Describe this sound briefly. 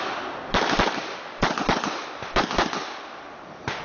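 9mm CZ 75 SP-01 Shadow pistol firing dozens of shots, mostly in quick pairs, with brief pauses between strings as the shooter moves between positions.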